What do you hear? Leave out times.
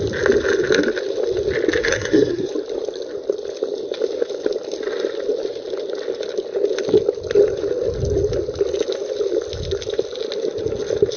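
Underwater sound of the sea over a pebbly seabed, heard with the microphone submerged: muffled gurgling water with a steady hum, scattered clicks and irregular low thumps.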